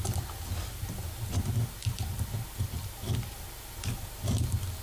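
Scattered small clicks and taps of pliers working a wire around a guitar potentiometer's solder lug, with a few soft handling knocks.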